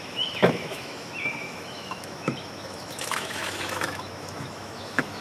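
Liquid poured from a plastic jug into a glass measuring cup, trickling with a thin ringing tone as the cup fills for about three seconds, with a small click partway through.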